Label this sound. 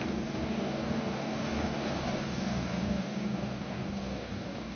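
excavator engine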